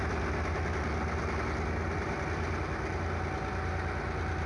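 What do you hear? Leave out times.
Freight train cars rolling past close by.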